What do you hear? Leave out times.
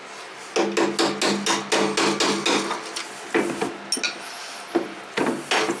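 Hammer blows on a steel punch, driving out a roll pin in a John Deere 826 snow thrower's wheel drive: a couple of single strikes.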